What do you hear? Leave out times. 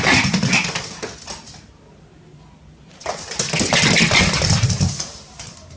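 A small long-haired dog vocalising in four loud outbursts.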